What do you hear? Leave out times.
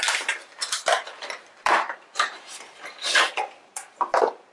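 Cardboard packaging and a moulded plastic tray being handled as neckband earphones are unboxed: irregular rustling and scraping as the box is opened and the earphones are pulled from the tray.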